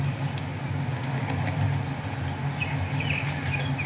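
Small birds chirping, a few short, scattered high chirps that come more often in the second half, over a steady low hum.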